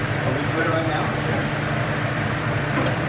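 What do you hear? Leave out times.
Electric hydraulic pump motor of a two-post vehicle lift running with a steady hum as the lift raises.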